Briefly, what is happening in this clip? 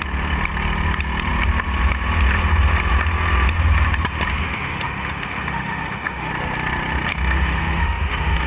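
Go-kart engine running hard from on board.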